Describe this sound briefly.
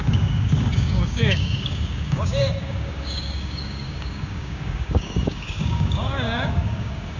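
A basketball bouncing and being dribbled on a wooden gym floor during a game, with sharp echoing impacts throughout.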